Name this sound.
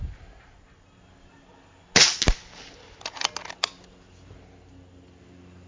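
air rifle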